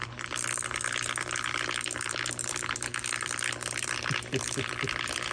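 Live circuit board of a TV converter box submerged in salt water, fizzing and crackling steadily as current runs through the water and heats it to steaming. A steady low hum runs underneath.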